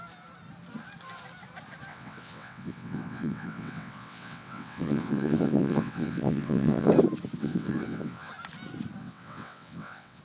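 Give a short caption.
A flock of geese honking, many short calls overlapping without a break.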